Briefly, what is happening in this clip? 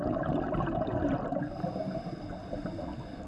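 Scuba diver's regulator breathing heard underwater.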